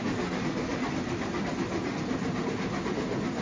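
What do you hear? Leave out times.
Steam locomotive AC16 221A on the move, heard from inside its cab: a steady, loud mix of engine and running noise.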